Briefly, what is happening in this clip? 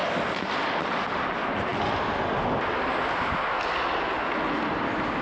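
Ice hockey skates scraping and carving on the ice, a steady crackling hiss heard close up from a skating referee's helmet microphone.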